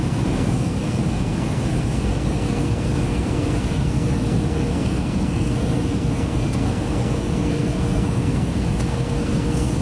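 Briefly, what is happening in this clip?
Cabin noise inside an Airbus A321neo on approach: a steady roar of air rushing past the fuselage mixed with its Pratt & Whitney geared turbofan engines, with a faint steady hum running through it.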